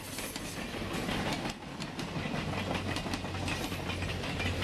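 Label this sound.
passenger train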